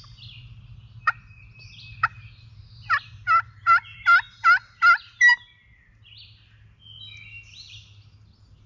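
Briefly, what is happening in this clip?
Wild turkey calling.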